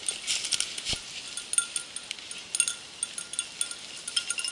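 Bell on a hunting setter's collar tinkling irregularly as the dog moves through the woods, louder and busier near the end. Dry leaves crackle in the first second.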